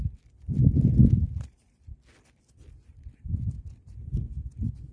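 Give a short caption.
Thumb rubbing soil off a freshly dug metal button, heard as a few muffled bursts of rubbing and crumbling dirt with quiet gaps between.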